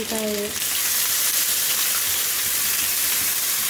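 Wet spice paste scraped from a glass bowl with a spoon into hot oil in a small pan, with a few spoon clicks at first. Under a second in, a loud, steady sizzle of the paste frying takes over.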